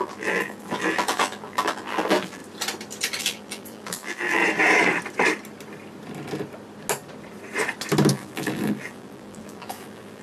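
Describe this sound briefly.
Socket tools working on a Porsche Macan's front brake caliper bolts.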